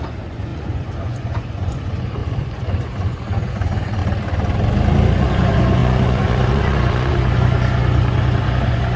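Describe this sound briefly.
Diesel engine of a JCB 3DX backhoe loader running under working load.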